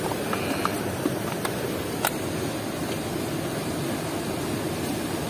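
Steady rush of water churning out below a river weir's sluice gate, with one sharp click about one and a half seconds in.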